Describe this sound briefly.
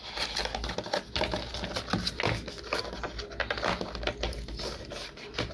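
Hands opening a cardboard SSD retail box and its plastic wrapping: packaging rustling and crinkling with irregular sharp clicks and taps.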